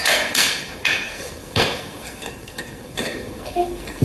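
A few sharp clicks and taps, the loudest in the first two seconds, from handling a Funko Soda collectible can and its lid.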